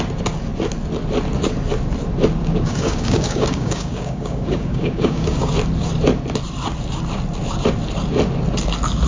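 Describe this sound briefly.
Powdery white ice being bitten and chewed: a dense, crisp crackling crunch of many small snaps.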